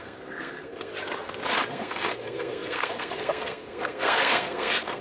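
A zipper being pulled in several short rasping strokes, the longest and loudest about four seconds in.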